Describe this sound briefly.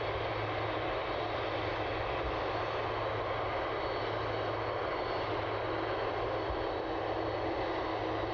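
Four turbofan engines of a Boeing 747-400 freighter running at taxi power as the jet taxis: a steady jet rumble with a high whine.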